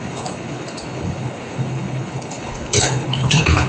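Computer keyboard and mouse clicks over near silence: a couple of faint clicks at the start, then a quick run of sharper clicks about three seconds in.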